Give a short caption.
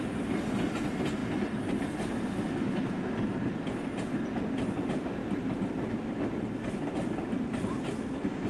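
New Seibu 40000 series commuter cars, towed unpowered behind a freight locomotive, rolling past close by: a steady, loud noise of steel wheels on rail with repeated clicking over the rail joints.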